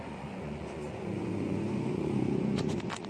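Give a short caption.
Street traffic passing close by.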